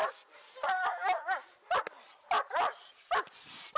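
German Shepherd barking repeatedly and excitedly at a helper's bite sleeve during protection training, with a quick run of higher yips about a second in.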